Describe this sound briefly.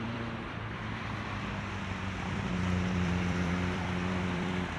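Boeing 777F's GE90 turbofan engines running at low power as the freighter rolls slowly after landing: a steady jet rush.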